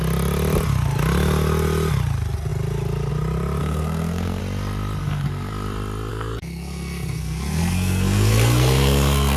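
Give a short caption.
Small dirt bike engine revving up and down over and over as the rear wheel spins and churns through thick mud.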